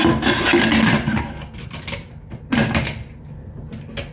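Pressure cooker lid being fitted and twisted shut on the pot, clattering and clicking against the rim; a rapid run of clicks in the first second, another burst near 3 s and a couple of light clicks near the end.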